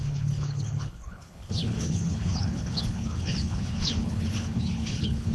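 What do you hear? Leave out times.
Small birds chirping in many short high calls over a steady low rumble.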